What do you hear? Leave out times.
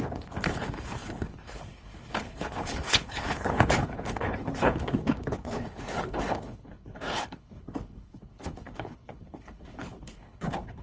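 Paper rustling as a model kit's instruction manual is opened and its pages turned.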